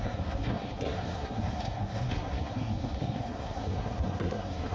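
Small fishing boat's engine and pot-hauling gear running steadily, with a steady whine over a low rumble. A single sharp knock comes a little over four seconds in.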